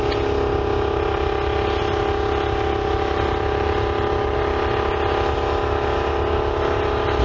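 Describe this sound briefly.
Detroit Diesel engine of the Earthquake four-wheel-drive tractor running hard and steady.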